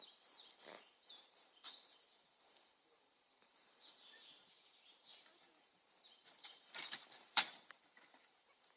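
Small dogs' paws scuffing and scrabbling on dirt and gravel in scattered, faint bursts, with a sharp knock a little before the end as the dogs come together.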